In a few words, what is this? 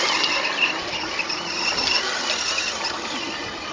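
RC truck motor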